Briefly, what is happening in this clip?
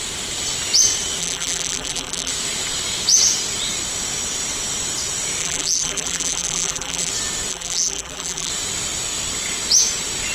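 Forest ambience: a steady high insect drone.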